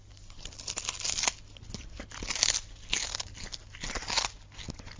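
A cat biting and chewing a whole small raw fish, with repeated wet crunches of the fish's bones and flesh, about two a second.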